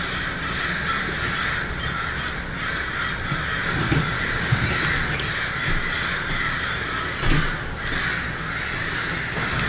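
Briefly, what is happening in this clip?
Birds calling steadily in the background. Over them come a few sharp metallic clicks from steel watchmaker's tools on the watch movement.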